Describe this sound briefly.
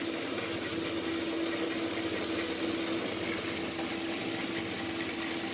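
Homemade metal lathe running steadily with a steady motor hum and a high whine while a turning tool cuts a large metal workpiece.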